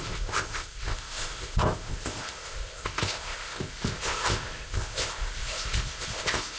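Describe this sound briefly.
Footsteps on rough, stony ground: irregular steps and scrapes with a few sharper knocks, over a steady low hum.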